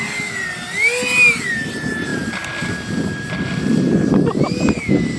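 Radio-controlled A-4 Skyhawk model jet taking off and flying low past, its high-pitched whine gliding up and down in pitch and then holding steady. A rough rushing noise grows underneath in the second half.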